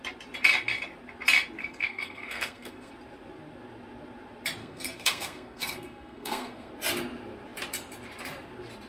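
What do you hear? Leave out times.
Moluccan cockatoo working the metal latch of its stainless-steel cage door with its beak: irregular metal-on-metal clanks and rattles, some loud and sharp, coming in bunches.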